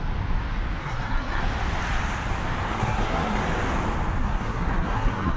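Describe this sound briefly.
Heritage diesel locomotive engine running loud and steady.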